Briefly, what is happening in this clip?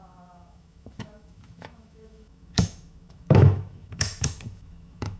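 Hands handling wires and test gear on a hard board.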